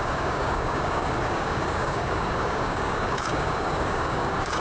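Steady rushing outdoor background noise, with two short scrapes about three and a half and four and three-quarter seconds in.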